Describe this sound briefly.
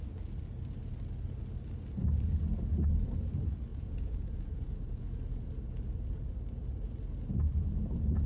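Car cabin noise while driving on a wet road.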